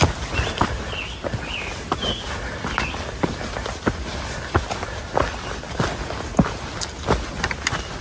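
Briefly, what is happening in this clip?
A hiker's footsteps on a rocky dirt trail.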